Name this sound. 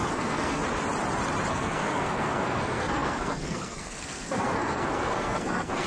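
wind noise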